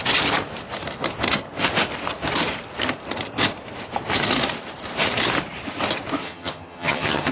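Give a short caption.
Irregular rustling, crinkling and scraping of a large motorcycle luggage bag and the packing under it as hands work inside the bag, fitting an inner wall panel.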